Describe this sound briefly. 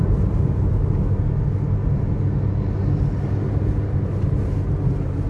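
Honda City's engine and tyre rumble heard from inside the cabin while driving, a steady low drone that swells and eases a little with the throttle.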